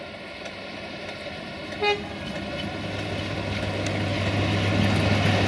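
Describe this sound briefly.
An LDH1250 diesel-hydraulic locomotive passing close by.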